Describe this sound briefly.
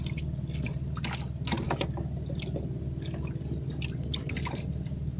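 Water dripping and splashing around a small fishing boat, with many small irregular ticks and clicks, over a steady low hum.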